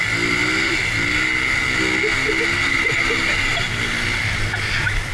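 A quad's engine idling steadily close by, while a small mini dirt bike's engine revs up and down repeatedly further off.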